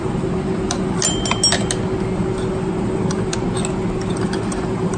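Light metallic clicks of a ground-down open-end wrench on the carburetor mounting nut of a Johnson 9.9 two-stroke outboard, as the nut is worked an eighth of a turn at a time. The clicks come in a cluster about a second in, then scattered, over a steady low hum.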